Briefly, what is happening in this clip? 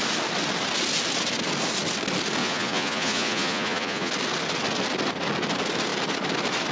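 Loud, steady rush of wind on the microphone of a camera riding on a moving motorcycle, with the bike's road noise mixed in.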